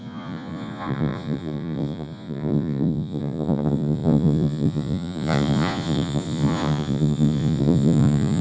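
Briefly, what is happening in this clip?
Electric Align T-Rex 700 RC helicopter in aerobatic flight.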